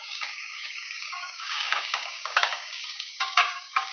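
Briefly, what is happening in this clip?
Flour-dredged cube steaks sizzling in a hot skillet as they are turned over with a spatula.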